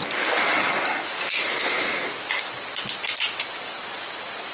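A few light, sharp clicks and ticks, one about one and a half seconds in and a small cluster around three seconds: pliers and a small metal tap knocking against a plastic action-camera body while a new thread is hand-tapped into its tripod mount.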